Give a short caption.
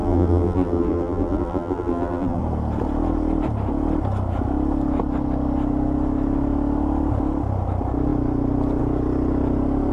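Yamaha TW200's single-cylinder four-stroke engine running under way.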